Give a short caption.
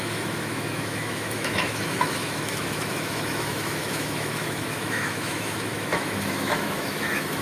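Heavy earthmoving machine's engine running steadily at a low, even hum.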